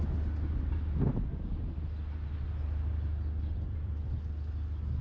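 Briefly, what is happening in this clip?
Steady low drone of a moored trawler's machinery running.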